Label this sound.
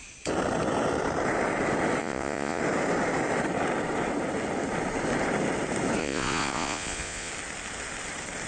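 sparklers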